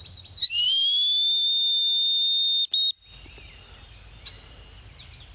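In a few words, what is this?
dog whistle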